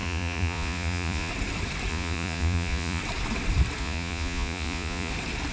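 Water running steadily down a small stepped cascade, an even splashing rush with a couple of brief louder surges about two and a half and three and a half seconds in.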